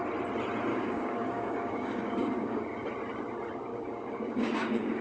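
Freight train's biomass hopper wagons rolling past close by: a steady rumble and rattle of steel wheels on the rails, easing slightly, with a brief louder clatter about four and a half seconds in.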